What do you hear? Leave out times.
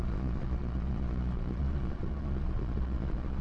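A 2015 Harley-Davidson Street Glide Special's V-twin engine running steadily while the bike cruises along, with steady wind noise over it.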